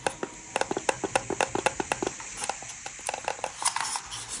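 Quick run of faint plastic clicks and taps from a Lenovo 600 Bluetooth mouse's shell being handled and turned over in the hands, densest in the first couple of seconds and thinning out after.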